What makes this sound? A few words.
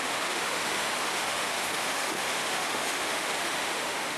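creek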